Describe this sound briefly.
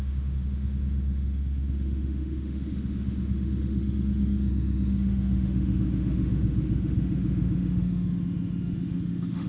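2002 Ford F-150 SVT Lightning's supercharged 5.4-litre V8 idling steadily through its side-exit exhaust.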